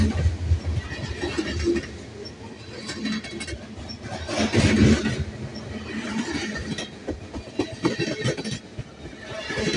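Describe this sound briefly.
Freight cars of a mixed train rolling past at close range: covered hoppers, tank cars and autoracks.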